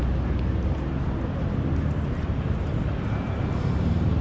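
Busy city street traffic: vehicle engines running at an intersection, with a steady wash of street noise and a low engine hum growing stronger near the end.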